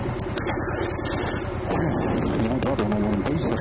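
Honda ST1300 Pan European's V4 engine idling steadily at a standstill, with a voice talking over it in the second half.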